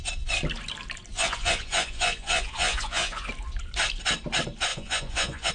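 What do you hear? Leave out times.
Pork being scrubbed by hand in a basin of hot water.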